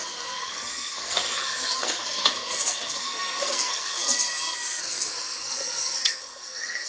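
Axial AX24 micro RC crawler's electric motor and gear train whining as it climbs a slope, the pitch drifting with the throttle and easing off near the end.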